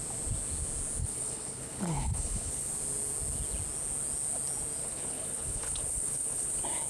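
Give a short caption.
Steady high-pitched insect chorus.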